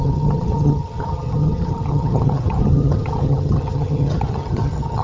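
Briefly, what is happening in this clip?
Footsteps of someone walking on a gravel path, heard as irregular low thuds and rumble.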